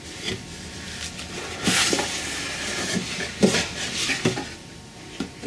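Cardboard boxes being handled by gloved hands: an inner carton sliding and scraping out of an outer box, with rustling and several soft knocks, then a few light taps and a sharp click near the end as it is set down.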